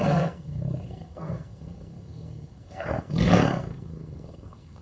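Tiger snarling over a piece of chicken on the ground: two loud snarls about three seconds apart, with a few shorter, weaker ones between.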